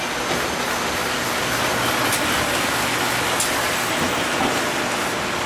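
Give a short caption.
Several toy electric trains running at once on metal track: a steady whirring rumble of motors and wheels.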